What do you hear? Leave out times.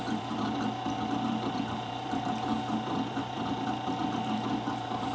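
Rikon 8-inch wet sharpener's motor running with a steady hum while a chisel's edge is polished against its spinning leather strop wheel.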